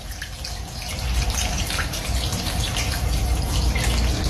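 Water trickling and splashing across a wet tiled floor into an open floor trap, with small drips and splashes over a low rumble.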